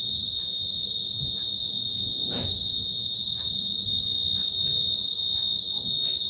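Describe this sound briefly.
A steady, unbroken high-pitched trill or whine, one even tone, with faint soft clicks and rustling beneath it.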